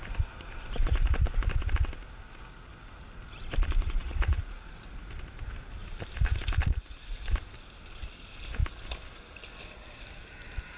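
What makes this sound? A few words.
camera handling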